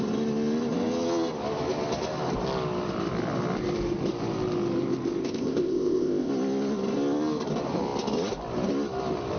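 Motocross dirt bike engines running on the track, revving up and dropping off again and again, with more than one bike heard at once.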